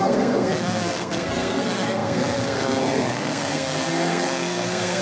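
Several off-road motorcycles racing on a beach sand track, their engines overlapping and shifting in pitch as the riders rev and pass.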